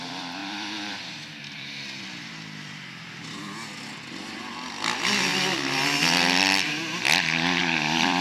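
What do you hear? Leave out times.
Motocross dirt bike engines revving up and dropping off again and again as the riders accelerate and shift around the track.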